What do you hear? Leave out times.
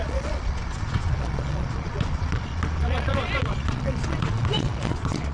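A basketball bouncing and dribbling on an outdoor hard court, in scattered sharp knocks, with players' distant voices and calls.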